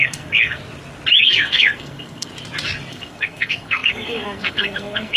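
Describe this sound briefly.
Caged red-whiskered bulbul calling over and over in short, bright chirping phrases.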